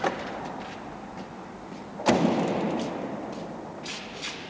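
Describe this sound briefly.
Heavy wooden packing crates thudding down as they are loaded aboard a Douglas DC-3.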